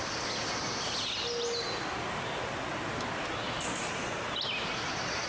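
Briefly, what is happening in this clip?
Songbirds singing in three short phrases of quick, high, stepped notes.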